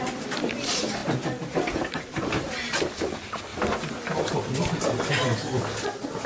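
Indistinct talking, with scattered small clicks and knocks.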